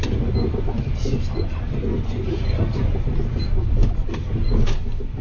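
Low, steady rumble of a vehicle driving through city streets, with a few faint clicks on top.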